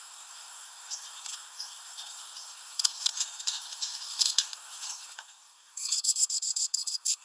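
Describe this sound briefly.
Small birds at a sunflower-seed feeder, great tits and a European goldfinch, make scattered sharp clicks and taps as they peck and crack seeds on the feeder tray.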